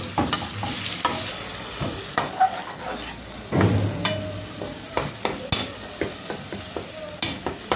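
Tomatoes and spice paste frying in a metal karahi with a steady sizzle, while a perforated metal spoon stirs them and scrapes and clinks against the pan at irregular moments. The tomatoes are being fried down until they soften into the masala.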